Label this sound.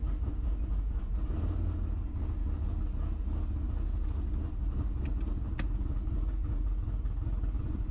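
car engine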